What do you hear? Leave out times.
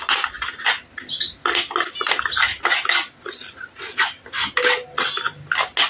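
Metal spoon scraping and clicking inside the metal bowl of an electric coffee grinder, knocking out ground dried orange peel: rapid, repeated scrapes and taps.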